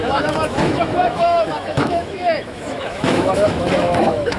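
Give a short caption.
Several voices shouting and calling over one another on an open rugby field, the on-pitch and touchline calls of a match in play, with no clear words.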